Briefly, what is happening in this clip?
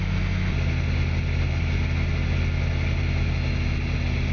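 A light aircraft's engine and propeller running steadily in flight, a loud continuous drone with a deep hum.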